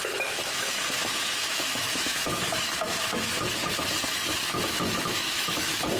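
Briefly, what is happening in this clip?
Chopped bacon sizzling in a hot skillet, with a wooden spatula scraping and pushing the pieces around.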